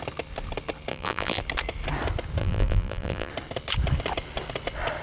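Three sharp clicks: the loudest about one and a half seconds in, a second one just after it, and a third near four seconds. Faint rustling of grass and gear runs beneath them.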